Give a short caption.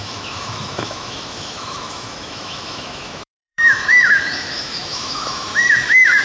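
Forest ambience with faint birdsong.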